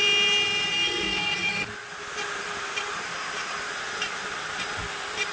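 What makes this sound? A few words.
CNC router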